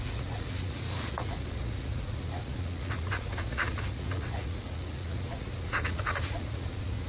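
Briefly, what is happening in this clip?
A pen scratching on paper as Chinese characters are handwritten: short, irregular strokes of faint scratching, over a low steady hum.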